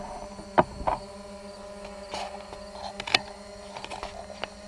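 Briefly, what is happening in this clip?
Holy Stone HS700D quadcopter hovering, its propellers giving a steady hum. Many irregular sharp clicks and ticks sound over it.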